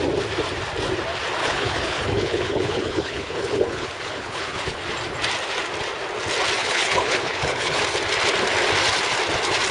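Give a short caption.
Steady rush of strong wind buffeting the microphone, mixed with choppy water washing along the hull of a moving sailing boat.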